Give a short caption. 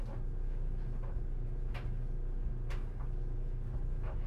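A few clicks and knocks.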